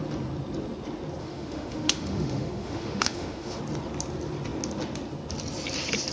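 Plastic weaving tape rustling and clicking as strips are pulled and tucked around a basket handle, with two sharp clicks about one and a half and three seconds in.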